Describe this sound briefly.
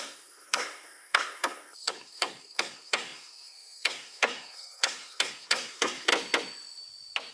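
Hammer driving nails into split bamboo slats.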